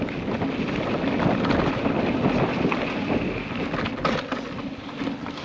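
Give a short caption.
Off-road vehicle crawling slowly along a rough trail: a steady engine drone with dense crackling and scattered knocks from the ground and the vehicle's body.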